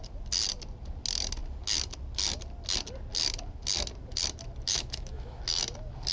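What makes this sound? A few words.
ratchet wrench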